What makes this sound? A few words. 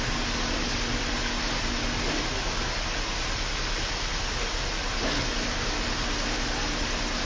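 background noise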